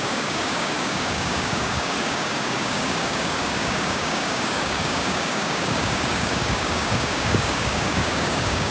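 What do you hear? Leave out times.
Water pouring over a low stone weir into a river: a steady, even rushing.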